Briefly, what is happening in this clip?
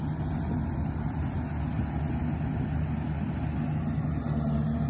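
Yanmar rice combine harvester's diesel engine running steadily under load, a constant hum with no change in speed.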